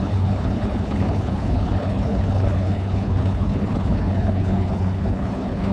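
Kubota DC-series rice combine harvester running steadily as it cuts and threshes rice, a loud, even engine hum.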